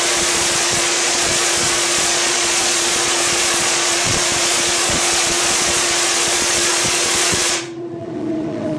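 Half-wave Tesla coil's 50-inch arc sparking between its two terminals: a loud, harsh crackling hiss with a steady hum underneath. It cuts off suddenly near the end, leaving a hum that slowly falls in pitch.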